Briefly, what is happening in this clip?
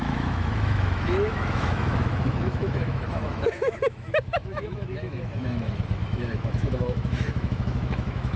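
A motor vehicle engine running close by.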